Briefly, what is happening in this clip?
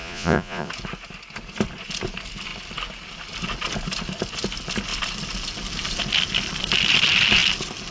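Downhill mountain bike running fast over a dirt and gravel trail, heard from a helmet camera: tyres crunching over the ground, frequent knocks and rattles from the bike over bumps, and wind rushing over the microphone.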